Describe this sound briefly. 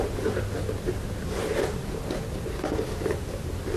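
A white shoelace being threaded and pulled through the eyelets of a Nike Dunk High's leather upper: soft rubbing and rustling of lace on leather, with a few sharper clicks and taps of handling.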